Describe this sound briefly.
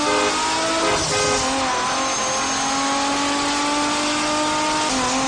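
Race car engine accelerating hard through repeated gear shifts: each climb in pitch breaks off and starts again lower, over a steady hiss.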